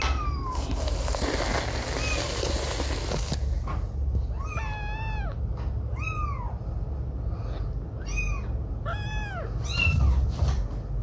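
A very young tabby kitten meowing: one high call at the start, then a run of about five short, high-pitched meows that each rise and fall in pitch. A low thump comes near the end.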